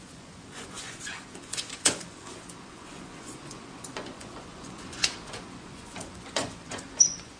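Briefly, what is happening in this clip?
Scattered light clicks and taps of small hand tools and gloved fingers handling a PS4 Slim motherboard on the bench, irregular.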